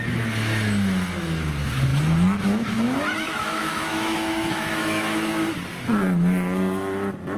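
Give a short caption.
Historic rally cars, among them a Lancia Delta, passing one after another at stage speed. Their engines rev up and down through gear changes and braking, with the note sweeping down and back up several times.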